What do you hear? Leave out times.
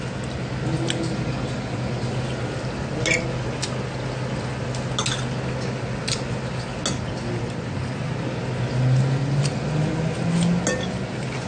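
Metal fork clinking and scraping against a ceramic plate while eating.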